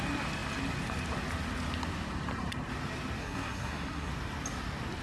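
Steady low outdoor rumble, like wind on the microphone, with a few faint clicks and rustles as monkeys move through the undergrowth.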